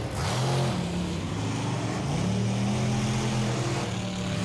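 Monster truck engine revving loudly, its pitch climbing about two seconds in and holding high.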